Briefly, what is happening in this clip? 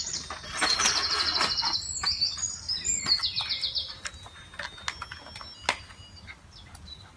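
Small birds chirping.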